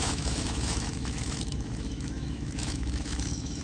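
Thin plastic food-handling glove crinkling and rustling as gloved hands handle a sponge cake on a plate, loudest at the start and again near the end, over a steady low hum.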